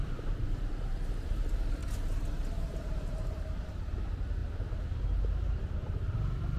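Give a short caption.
Downtown street traffic: car and motorcycle engines running and passing in a steady low rumble that swells and eases as vehicles go by.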